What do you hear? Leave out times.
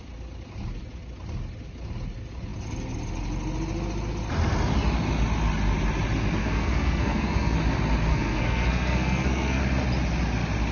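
Stuck dump truck's engine working hard.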